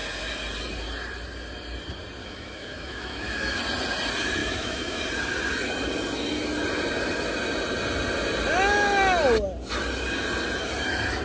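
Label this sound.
vacuum cleaner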